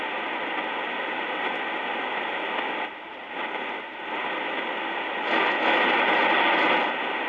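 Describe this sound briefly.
Motorola-built R-390A tube communications receiver putting out steady hiss and static from its speaker.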